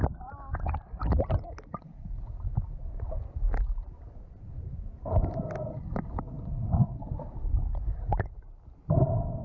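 Water splashing and gurgling as the camera goes under the lake surface, then muffled underwater gurgles with scattered sharp clicks and knocks, heard through a waterproof action-camera housing.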